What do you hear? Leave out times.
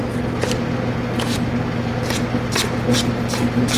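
Chef's knife slicing scallions on a wooden cutting board.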